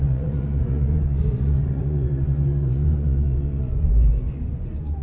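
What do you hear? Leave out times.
Double-decker bus engine and automatic gearbox heard from inside the bus.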